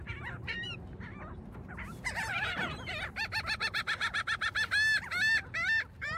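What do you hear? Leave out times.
A flock of laughing gulls calling, with many short, nasal calls overlapping.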